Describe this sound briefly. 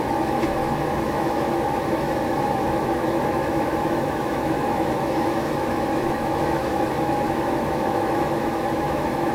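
Steady mechanical hum and hiss of room background noise, unchanging throughout.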